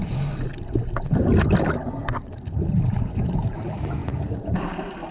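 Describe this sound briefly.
Outrigger bangka boat's engine running steadily with a low hum.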